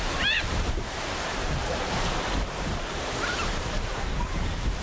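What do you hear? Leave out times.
Wind buffeting the microphone over the steady wash of Gulf surf.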